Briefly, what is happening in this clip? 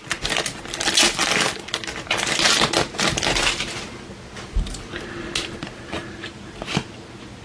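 Shiny foil trading-card pack being torn open and its wrapper crinkled.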